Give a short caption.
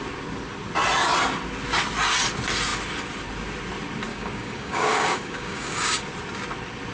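Mechanical pencil drawing lines on paper along a ruler: a series of short, faint scratching strokes.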